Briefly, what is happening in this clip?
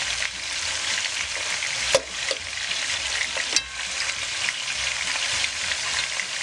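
Beef short ribs sizzling steadily as they fry in hot oil in a pot, with a few sharp clicks of a metal fork against the pot as the pieces are turned.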